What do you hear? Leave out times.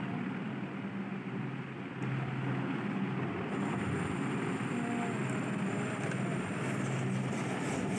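Small battery-powered water pump of a toy kitchen sink running with a steady hum, water pouring from the toy faucet and splashing into the plastic basin, with a plastic brush scrubbing plastic dishes.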